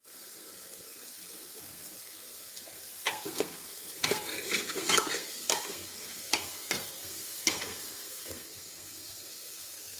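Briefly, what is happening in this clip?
Sliced onions sizzling steadily in hot oil in an aluminium pressure cooker.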